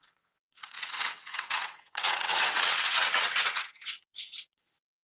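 A large sheet of paper rustling and crinkling as it is handled and lifted away. There are two main stretches of about a second and a half each, then a few short rustles.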